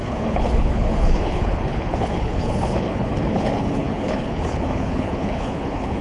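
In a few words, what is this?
traffic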